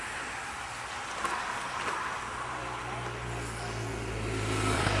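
Motorcycle engine approaching and growing louder over the last couple of seconds, loudest near the end.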